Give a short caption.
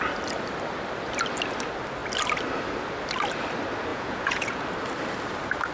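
Water sloshing and splashing in a plastic gold pan as it is swirled and tipped to wash sediment out over the riffles, with scattered small clicks.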